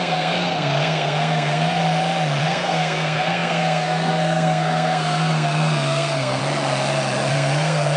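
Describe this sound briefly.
Case IH hot farm tractor's diesel engine running flat out under full load as it pulls the sled, holding a steady, slightly wavering pitch.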